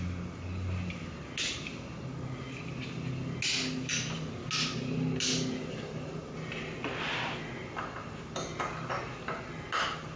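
Scattered sharp clicks and light knocks from hands-on work under a car's center console: wiring connectors being snapped back together and console bolts handled, about six separate clicks with the loudest near the end. A faint low hum runs underneath.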